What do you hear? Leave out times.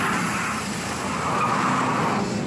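A car's engine revving hard while its tyres squeal and skid through a burnout. The engine pitch rises and falls again and again.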